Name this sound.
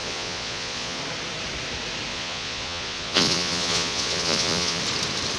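packing machine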